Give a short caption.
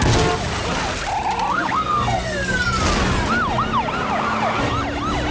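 Several police car sirens wailing and yelping over car engines and tyre noise, with a few sharp bangs.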